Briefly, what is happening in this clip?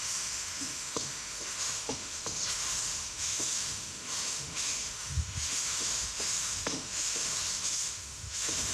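Chicken and broccoli stir-fry sizzling in a hot round-bottom wok, with a steady hiss, while a metal spatula scrapes and clanks against the wok again and again as the food is stirred.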